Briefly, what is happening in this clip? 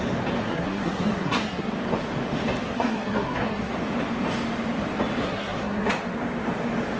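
Humsafar-liveried AC passenger coaches of a departing train rolling past, the wheels clicking over rail joints and points over a steady rumble.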